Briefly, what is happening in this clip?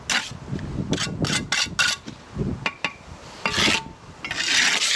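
Bricklaying trowels scraping through mortar and tapping London bricks down into their bed: many short, irregular scrapes mixed with sharp taps.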